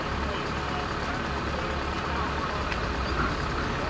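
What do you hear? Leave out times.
Engine of a truck-mounted lattice-boom crane running steadily.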